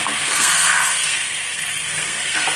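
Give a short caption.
Brinjal and potato curry in a frying pan sizzling hard as a little water hits the hot masala, the sizzle slowly dying down as it is stirred.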